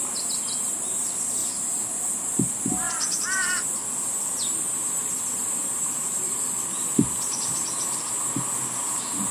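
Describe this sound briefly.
Steady high-pitched chirring of insects in woodland.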